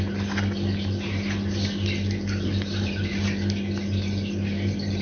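African Grey parrot's beak gnawing and nibbling birch bark, a run of faint, irregular small clicks and crackles. Underneath is a steady low hum.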